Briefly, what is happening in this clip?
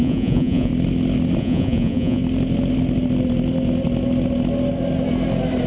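Motorcycle engine idling steadily at close range.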